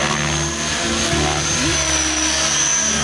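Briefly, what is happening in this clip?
Radio-controlled model helicopter flying, its rotor and motor whine sweeping up and down in pitch as it manoeuvres and passes.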